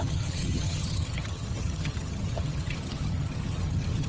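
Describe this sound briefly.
Bicycles rolling along an asphalt path, with the ticking of a coasting freewheel hub over a steady low rumble.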